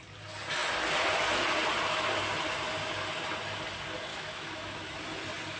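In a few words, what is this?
sizzling food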